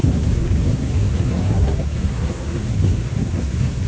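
Erupting volcano's lava fountain: a deep, continuous rumble, with a few faint crackles about halfway through.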